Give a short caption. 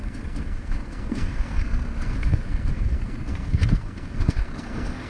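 Dirt bike engine running under changing throttle while riding over rough grassy ground, with knocks and thumps from the bumps.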